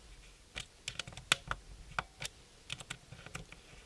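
Scattered, irregular light clicks and ticks of pliers gripping and turning a screw extractor counterclockwise, one click a little louder about one and a half seconds in, as the extractor backs a broken screw out of a wooden board.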